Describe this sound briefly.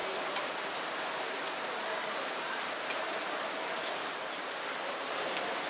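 Water falling and splashing from a small waterfall: a steady pattering hiss of many drops, like rain.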